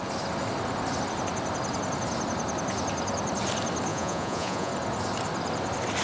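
Crickets trilling steadily in a fast, high, pulsed chirp over a soft hiss, fading in at the start. A brief rustling noise comes near the end.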